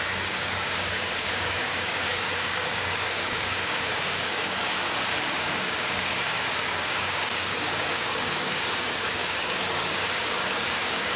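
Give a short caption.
Scrap-steel crushing and sorting line running: a loud, steady, dense rushing noise of the crusher and conveyors handling shredded metal.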